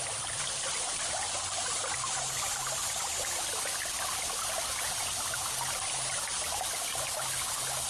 Zhonggua River, 成功里 Puli Township - Sound of water
Small streams, In the middle of a small stream, Flow sound
Zoom H2n MS+ XY+Spatial audio
Nantou County, Taiwan, 14 July 2016